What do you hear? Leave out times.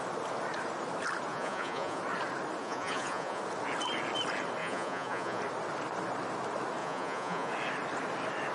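Beach ambience: a steady wash of surf, with birds calling now and then, a dozen or so short calls.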